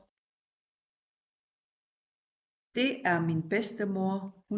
Speech > Solo speech
Sætninger med familie komp 1 si 12
Greenlandic sentences describing family: 1. My fathers name is Viggo / Ataataga Viggomik ateqarpoq 2. My big sister (you being a boy) has a boyfriend / Aleqara aappaqarpoq 3. This is my grandmother. Her name is Arnannguaq (little woman) / Tassa aanaga. Arnannguarmik ateqarpoq. 4. My mother works in the school / Anaanaga atuarfimmi sulisarpoq. 5. My little brother (you being a boy) played soccer yesterday / Nukaga ippassaq arsarpoq 6. Monday my grandfather went shopping / Aataga ataasinngormat pisiniarpoq. 7. Tuesday my big brother (you being a girl) cycled to school. / Aniga marlunngormat atuarfimmut sikkilerpoq 8. My little sister (you being a boy) is cute / Najaga inequnarpoq. / Nukaga (if you are her big sister).
family, Greenlandic, familynames, sentences